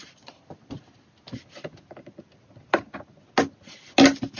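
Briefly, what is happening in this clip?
Scissors snipping a sheet of magnetic foil, with the foil and a fiberboard panel being handled on a desk: scattered small clicks and rustles.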